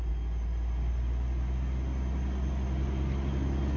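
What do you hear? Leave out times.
NER electric railcar 3170 departing.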